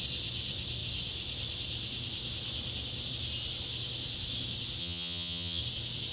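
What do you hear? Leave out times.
A dense chorus of scissor-grinder and swamp cicadas (Neotibicen pruinosus and Neotibicen tibicen) calling together as one steady high buzz.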